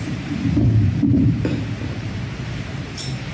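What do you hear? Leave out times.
Microphone handling noise.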